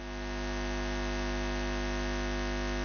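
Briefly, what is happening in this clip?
Steady hum of several fixed tones.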